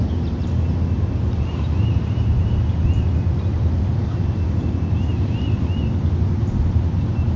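A bird chirps repeatedly in short rise-and-fall notes, in twos and threes, over a steady low rumble.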